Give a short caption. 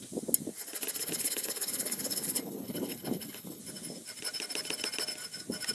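Small hand file rasping on a rusty steel part clamped in a vise, in repeated short back-and-forth strokes.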